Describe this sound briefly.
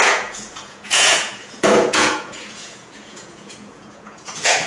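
Hook-and-loop (Velcro) strip on a window mosquito net being pulled apart section by section.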